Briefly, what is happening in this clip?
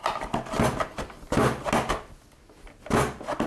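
Pampered Chef mandoline slicer cutting a carrot on its julienne blade.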